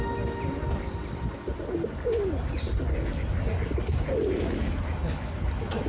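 Feral pigeons cooing: a few short, low, falling coos about two seconds apart, over a steady low background rumble.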